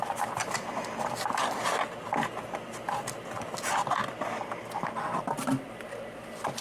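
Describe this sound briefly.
Trading cards being handled inside a cardboard storage box: cards rustling and scraping against each other and the cardboard walls, with scattered sharp taps and clicks coming in irregular bursts.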